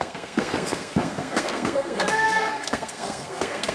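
Footsteps on stone steps as a group climbs a stairway, with people's voices and one short, high-pitched voice call a little past halfway.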